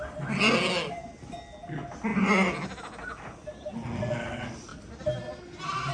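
Sheep in a crowded flock bleating, about four separate calls each around half a second long, one every second and a half or so.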